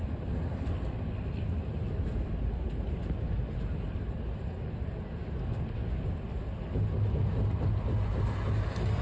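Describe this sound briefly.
Steady low rumble of a bus in motion, heard from inside the passenger cabin.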